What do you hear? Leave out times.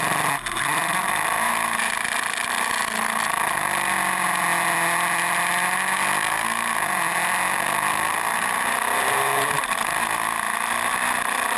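Suzuki GS500 motorcycle's parallel-twin engine running at road speed, heard with a steady rush of wind noise.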